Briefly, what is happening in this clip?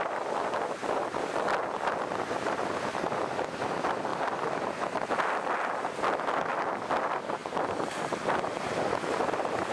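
Small waves washing up and foaming onto a sandy shore, with wind buffeting the microphone.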